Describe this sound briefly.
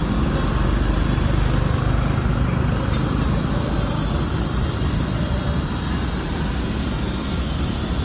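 Steady low rumble of street traffic.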